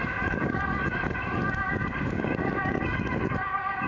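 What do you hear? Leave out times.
Emergency-vehicle sirens with street traffic noise.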